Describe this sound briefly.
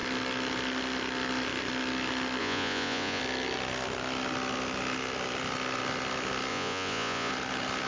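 Ridgid Octane quarter-inch hex impact driver hammering without a break as it drives a lag screw into a wooden round.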